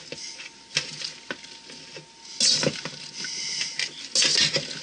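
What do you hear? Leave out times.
A metal utensil scraping and clinking against a stainless steel mixing bowl as a salad is tossed, in four or five short clattering bursts with quieter rustling of leaves in between.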